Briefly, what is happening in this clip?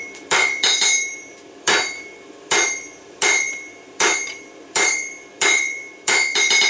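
Hand hammer striking a red-hot steel bar, forge-welded from railroad spikes, on a Peddinghaus anvil, which rings after each blow.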